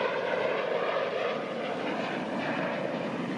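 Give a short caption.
Jet aircraft flying past overhead, a loud rushing engine noise that swells and sweeps in pitch.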